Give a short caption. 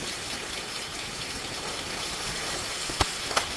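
Lit manual fuses on an amateur rocket burning with a faint, steady hiss, with a few small pops.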